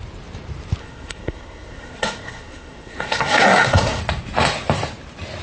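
Close handling noise: a few light clicks, then a second or two of rustling and scraping with some sharp knocks.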